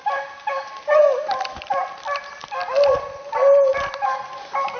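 A pack of beagles baying in a loud, overlapping chorus, several calls a second: the hounds giving voice as they run a rabbit's track.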